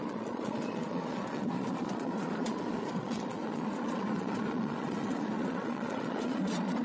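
DAF CF tractor unit's diesel engine running steadily at low revs as the truck moves slowly across a dirt yard, with a few light clicks over it.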